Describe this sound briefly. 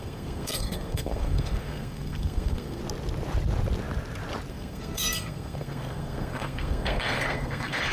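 Scattered metallic clinks and knocks as an MB-750 steel foot trap, its cable and a rebar drowning rod are handled.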